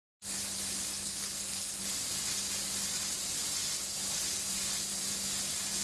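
Two submersible pumps running in shallow water: a steady hum under a steady hiss of churning water. The sound starts abruptly about half a second in.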